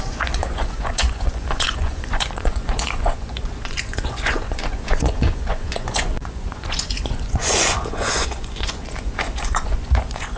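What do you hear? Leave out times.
Close-miked eating sounds of chicken ghee roast and khichdi eaten by hand: steady chewing and biting with many small clicks from the mouth.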